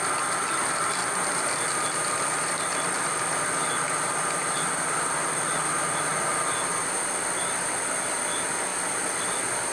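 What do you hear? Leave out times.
Steady high-pitched insect chorus.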